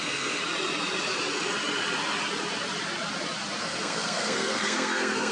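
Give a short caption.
Background road traffic: motor vehicles running past.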